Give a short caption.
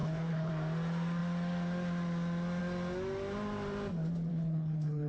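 Drift car's engine heard from inside the cabin, revving high and falling back again and again with the throttle, over constant tyre squeal as the car slides.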